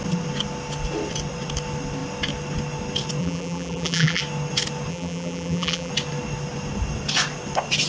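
Kitchen knife cutting small brinjals held in the hand: a dozen or so irregular crisp clicks and snicks as the blade goes through the skin and flesh, over a faint steady hum.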